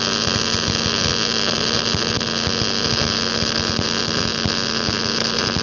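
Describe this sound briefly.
Short-circuit MIG welding arc at the lowest inductance setting, a steady crispy crackling buzz.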